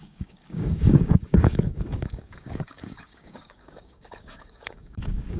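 A Samoyed lapping water from a small bowl in irregular bouts of short wet strokes. Near the end a steady wind rush on the microphone takes over.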